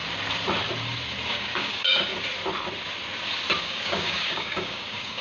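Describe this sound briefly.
Mutton pieces frying with sliced onions and ginger-garlic paste in hot oil in an aluminium pot, sizzling steadily while a metal ladle stirs them, scraping and clinking against the pot.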